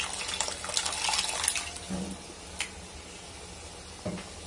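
Soaked tamarind pulp squeezed by hand over a pot of curry, its juice splashing and dripping into the liquid for about the first two seconds. A single click near three seconds, and a soft knock near the end.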